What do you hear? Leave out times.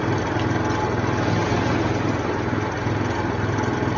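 An engine running steadily nearby.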